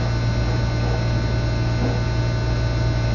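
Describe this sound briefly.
Steady electrical mains hum, a low drone with a thin hiss over it, even throughout.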